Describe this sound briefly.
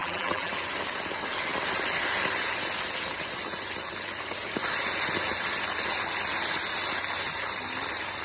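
Whole salted tilapia deep-frying in a wok of hot oil: a loud, steady sizzle as the oil bubbles hard around the fish.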